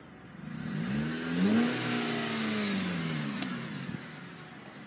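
Dodge car engine speeding up, its pitch rising for about a second and then slowly falling away as it eases off, over steady road noise, heard from inside the car.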